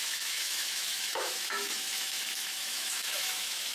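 Chicken pieces frying in hot oil in a cooking pot, a steady sizzle, with one sharp knock about a second in.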